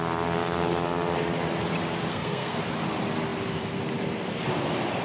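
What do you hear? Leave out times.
Sea waves breaking and washing up on a beach, with wind buffeting the microphone. A motor's faint hum runs underneath.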